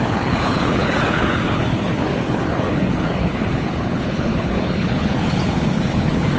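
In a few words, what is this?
jet airliner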